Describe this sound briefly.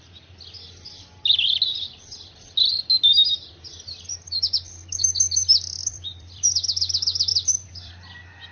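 Several small songbirds singing in a woodland chorus: quick trilled and chirping phrases in bursts with short pauses, some lower warbles among them, over a faint steady low hum.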